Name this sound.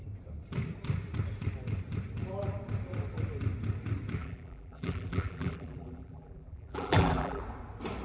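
squash ball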